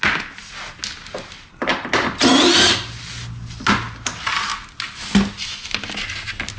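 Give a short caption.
Cordless power drill-driver spinning out the 10 mm bolts that hold the plastic lower splash shield, in about five short bursts, each whirring up and winding down. Clicks and rattles of bolts and plastic come between the bursts.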